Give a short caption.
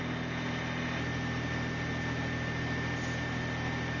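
Fire engine running its water pump to supply the hoses.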